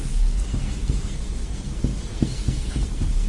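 Marker pen writing on a whiteboard: a run of short, faint strokes as a word is written out.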